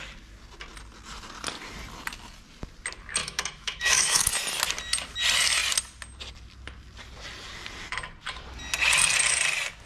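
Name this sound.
impact driver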